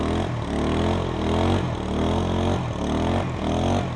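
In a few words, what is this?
ATV engine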